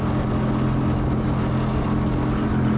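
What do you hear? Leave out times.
Jon boat's motor running at a steady speed as the boat travels, a loud, even hum with a fixed pitch.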